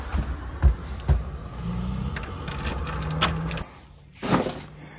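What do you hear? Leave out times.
Footsteps and key and door handling.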